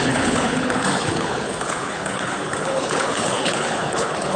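Table tennis balls clicking off bats and tables in irregular pocks from several tables at once, over a murmur of voices in a sports hall.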